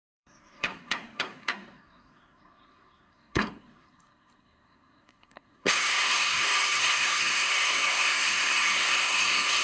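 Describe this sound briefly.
A few sharp knocks in the near quiet.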